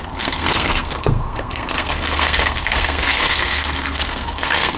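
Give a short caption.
Packaging of sealed baseball-card packs being torn open and crinkled by hand: irregular rustling and crackling with a few sharper rips.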